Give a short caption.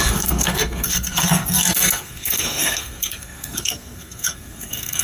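Small metal clicks and taps of parts being handled as the carburetor and its linkage spring are worked loose from a small generator engine.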